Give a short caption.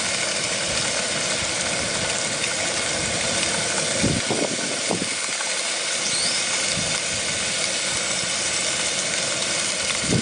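Whole stuffed bluegill sizzling on a slotted grill grate over an open flame, a steady hiss throughout, with a few faint thumps.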